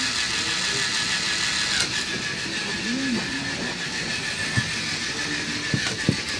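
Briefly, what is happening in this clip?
K'nex roller coaster's motor-driven lift running: a steady whir with plastic clatter that starts abruptly at the outset.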